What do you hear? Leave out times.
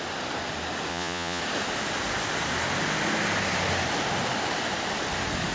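Floodwater of a river swollen to the top of its banks rushing past.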